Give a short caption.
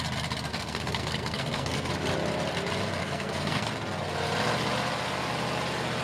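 Lifted GMC pickup's V8 running through open headers, revving up and down several times as the truck crawls through mud on its 44-inch tires.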